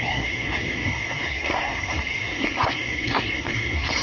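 Night insect chorus of crickets, a steady high trill, with a few short low animal calls in the first two seconds. Several sharp snaps and cracks come in the second half, the loudest near the end, as brush and sticks are pushed through close by.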